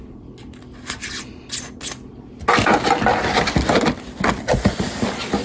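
Packaging being handled and rummaged through: rustling of cardboard and packing material with small clicks and knocks, starting about two and a half seconds in after a few faint clicks.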